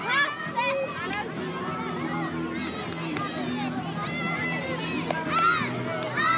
Tahtimarssi P, Oulu, Finland - Lapset, school soccer game party
soccer game in Hiukkavaara school, teachers against children, children screaming: Lapset, clap = children, clap, recording in collaboration with Hiukavaaran koulu